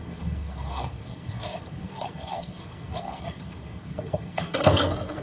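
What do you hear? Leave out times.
Kitchen handling sounds as an avocado is cut with a knife: quiet scrapes and taps.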